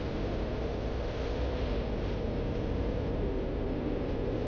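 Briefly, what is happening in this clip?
Vehicle driving noise: a steady low rumble of engine and tyres on a wet road, under a continuous rush of wind on the microphone.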